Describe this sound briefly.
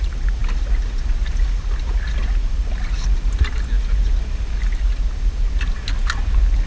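Small waves lapping and slapping irregularly against the hull of a drifting inflatable boat, over a steady low rumble.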